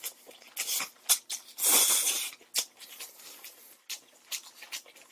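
A person slurping noodles from a bowl close to the microphone, a short slurp about a second in and a longer one about two seconds in, then chewing with quick wet smacking clicks.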